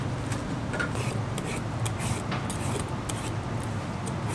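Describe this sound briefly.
Metal peeler scraping the skin off a green-skinned pumpkin in quick, uneven strokes, over a steady low hum.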